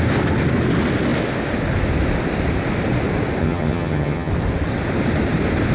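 Sea waves washing in and breaking against a rocky shore.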